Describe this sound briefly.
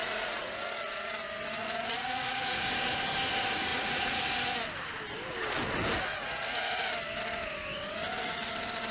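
ZMR quadcopter's brushless motors whining as heard from the onboard camera, the pitch wavering up and down with the throttle over wind noise.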